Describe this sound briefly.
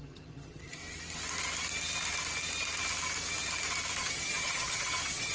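A cordless drill drives a reciprocating valve-lapping tool, working a new valve back and forth on its seat with grinding compound.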